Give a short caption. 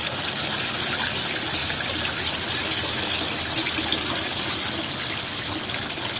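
Rock waterfall spilling into a koi pond: a steady, unbroken splashing trickle of falling water.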